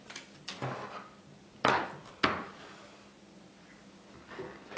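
Metal food cans knocking on a wooden tabletop as they are moved and set down: a few light knocks, then two sharp knocks about one and a half seconds in, half a second apart.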